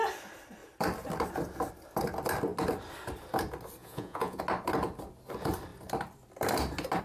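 Irregular knocks, clicks and light clatter of hard objects being handled, roughly one to three a second. A brief squeaky pitched sound comes just after the start.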